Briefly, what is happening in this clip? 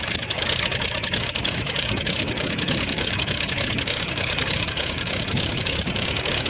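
Verner Scarlett 5Si five-cylinder radial engine on an ultralight biplane running steadily on the ground, propeller turning.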